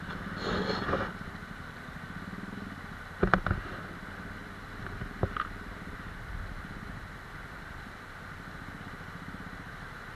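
A distant motorcycle engine running as the bike rides up a shallow, rocky stream, heard faintly over the steady rush of the stream water. There is a swell about half a second in and a few sharp knocks a few seconds later.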